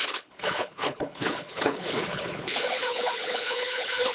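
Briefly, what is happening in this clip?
Irregular short bursts of workshop noise.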